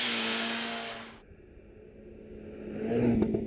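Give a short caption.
Renault Clio 1.6 rally car engine revving hard on a snowy special stage, over several passes. The pitch climbs and drops again and again as it shifts gears and lifts for corners. Loud rushing noise comes with the closest passes.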